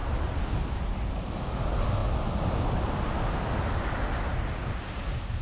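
Small sea waves breaking and washing up a sandy beach, a rush that swells from about a second in and fades near the end. Wind rumbles on the microphone.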